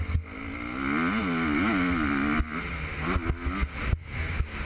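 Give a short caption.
Motocross dirt bike engine heard from on the bike, revving up and down as it is ridden round the track, the pitch climbing and dropping with throttle and gear changes.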